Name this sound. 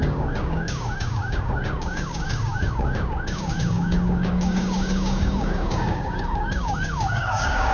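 police siren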